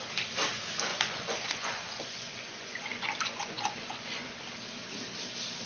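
A plastic bottle's screw cap twisted open with a few sharp clicks, then a thick yellow drink poured from the bottle into a glass, which fills steadily until the pouring stops near the end.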